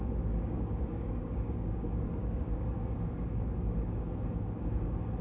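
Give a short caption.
A vehicle driving down a highway, heard from inside the cabin: a loud, steady rumble of engine and road noise with a low hum.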